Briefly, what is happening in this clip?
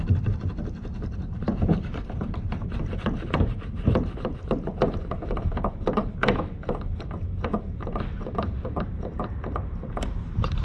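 SeaSucker vacuum-cup mounts being handled and their hand plunger pumps worked to draw the pads down: a run of quick clicks and knocks, with rubbing against the mounts.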